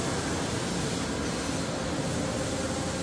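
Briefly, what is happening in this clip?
Steady factory-floor machinery din from a machining plant: a continuous hiss with faint steady hums.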